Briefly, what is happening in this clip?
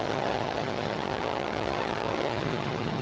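Sea surf washing against rocks, a steady rush, with wind blowing on the microphone.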